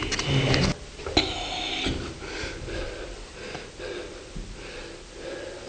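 A person breathing hard while climbing inside a small rock-cut cave chamber, with scuffing and low handling rumbles at first and a sharp knock about a second in.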